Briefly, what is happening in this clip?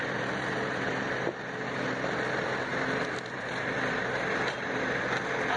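New Holland 7630 tractor's diesel engine running steadily under load while its articulated boom mower's cutting head chews through roadside grass and brush, with a few sharp knocks. It grows gradually louder as the machine draws closer.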